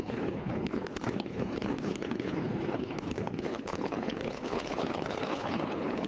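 Fireworks display: many sharp pops and bangs in quick, irregular succession over a steady low background noise.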